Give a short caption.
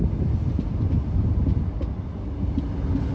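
Great Western Railway HST with Class 43 diesel power cars running along the platform.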